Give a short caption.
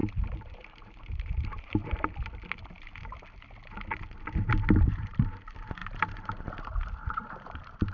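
Water sloshing, gurgling and knocking against a half-submerged action camera as it dips in and out of the sea, with muffled low rumbles.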